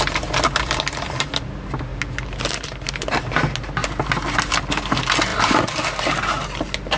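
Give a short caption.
Cardboard gaming-mouse packaging handled by hand.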